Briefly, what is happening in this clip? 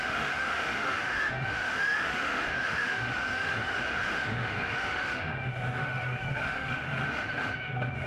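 Monster truck engine running hard under load, loud and continuous, picked up by a camera on the truck's own chassis beside a spinning tyre in the dirt.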